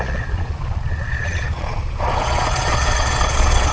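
Spinning fishing reel being cranked to wind in line, starting about one and a half seconds in: a steady mechanical whirring of the reel's gears over a low wind rumble on the microphone.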